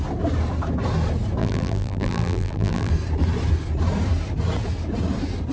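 Automatic car wash heard from inside the car: water spraying and the wash machinery working over the car, a steady noisy wash over a low rumble.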